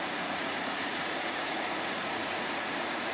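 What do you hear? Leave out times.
Hud-Son Oscar 52 portable band sawmill running steadily, its engine driving the band blade as it saws lengthwise through an oak log.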